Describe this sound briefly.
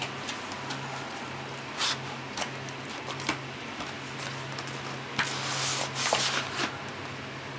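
Cardboard and plastic packaging being handled as the insert and end caps are slid out of a hard drive's box: scraping and rustling in several short bursts.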